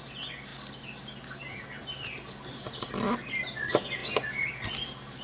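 A sheet of origami paper being folded and creased by hand: soft rustling, with a few sharper crackles of the stiff folded paper past the middle.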